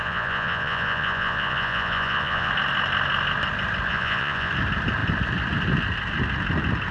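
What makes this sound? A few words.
truck engine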